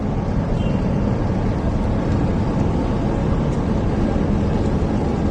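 Steady road traffic noise: a constant rumble and hiss of passing vehicles.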